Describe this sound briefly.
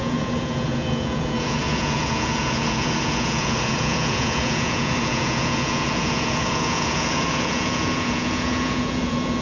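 MAN D0826 LOH straight-six turbodiesel of a MAN Lion's Classic city bus, heard from inside the cabin, running steadily and noisily as the bus drives.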